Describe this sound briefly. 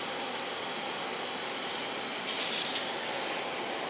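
Steady rushing of airflow and engine noise on an airliner's flight deck during the descent on approach.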